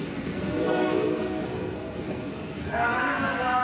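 Sleeper carriages of a passenger train rolling slowly alongside the platform as it pulls in, with a steady rumble of wheels and running gear. Twice, about a second in and again near the end, a pitched tone of several notes rises over the rumble.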